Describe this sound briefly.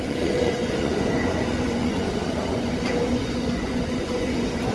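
Pacific National container freight train passing at speed, its wagons' steel wheels giving a steady running noise on the rails.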